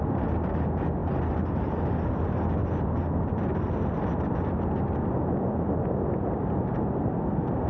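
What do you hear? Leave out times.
2022 Subaru WRX cruising at a steady speed, heard from a camera mounted on its roof: a steady rush of tyre and wind noise with a low hum underneath.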